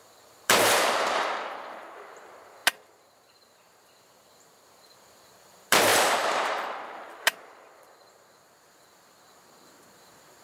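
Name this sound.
rifle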